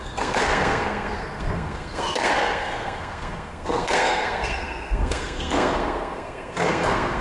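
Squash rally: the ball cracks off the rackets and the walls about five times, a second or two apart, each hit ringing on in the court's echo. Brief high squeaks, likely shoes on the wooden floor, fall between the hits.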